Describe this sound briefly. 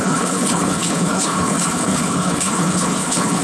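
Steady low roar of a running forge.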